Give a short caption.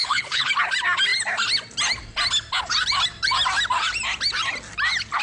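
A pack of dogs yelping and barking almost without a break in a frenzied fight, many short high-pitched cries overlapping.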